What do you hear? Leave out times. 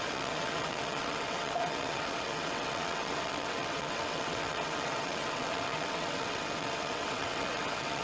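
Fire engine running with its pump supplying a hose line.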